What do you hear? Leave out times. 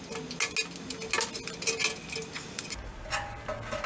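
Metal clinking and knocking as a starter motor is worked loose by hand and pulled off a Kohler twin engine.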